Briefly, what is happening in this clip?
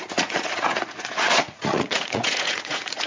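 A black foil blind bag is crinkled and worked open by hand after the flap of a small cardboard blind box is lifted, giving a continuous stream of rustling and crackling.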